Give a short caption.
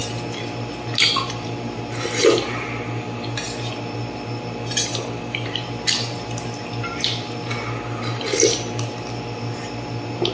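Metal spoon and fork clinking and scraping against a stainless steel bowl while eating soup, in scattered sharp clicks, a few of them ringing briefly. A steady low hum runs underneath.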